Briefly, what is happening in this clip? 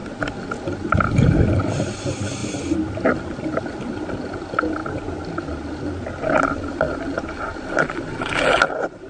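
Scuba diver breathing through a regulator underwater.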